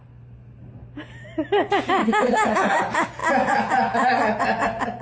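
Loud human laughter breaking out about one and a half seconds in, a rapid run of repeated high-pitched ha-ha's.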